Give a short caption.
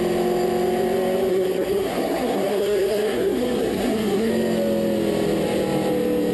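Limited late model stock car's V8 engine heard from inside the cockpit at racing speed.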